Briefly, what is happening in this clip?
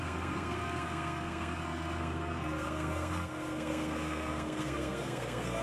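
Claas Jaguar 950 forage harvester chopping maize, its engine and chopping gear running steadily under load, with the engines of the tractors hauling forage wagons alongside. The tone of the low hum shifts abruptly a few times.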